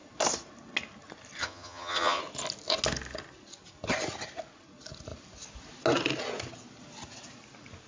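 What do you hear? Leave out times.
A plastic mascarpone tub being opened and emptied.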